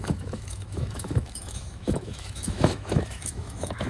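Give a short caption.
Small hand tool scraping and digging in soil in a fabric grow bag, loosening the earth around the plants' roots, with irregular clinks and rattles like bangles jangling on the working wrist.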